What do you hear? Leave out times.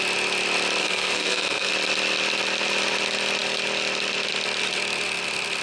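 KTM 950 Adventure's V-twin engine running under way, its note rising and falling with the throttle.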